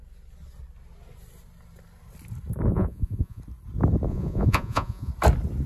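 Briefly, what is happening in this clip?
A small petrol car engine idling with a low steady hum, with a couple of sharp clicks.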